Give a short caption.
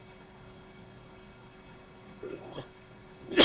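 Steady low room hum with a faint constant tone.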